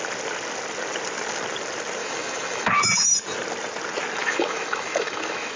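A pot of tomato-pepper sauce bubbling at a steady boil. About two and a half seconds in, a sharp, briefly ringing clink, like a hard utensil or jar striking, cuts through, with a couple of lighter taps later on.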